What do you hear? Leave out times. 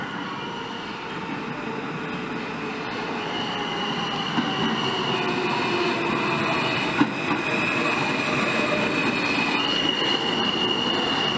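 An R160 subway train pulling into the station and braking to a stop, its noise growing louder as it comes in. High-pitched whining and squealing tones that change pitch in steps sound as it slows.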